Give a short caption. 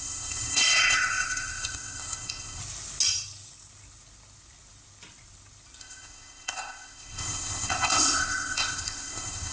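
Bread pieces deep-frying in hot oil with a steady sizzle. A slotted spatula repeatedly clinks against the wok as it turns them, and the pan rings briefly after each knock.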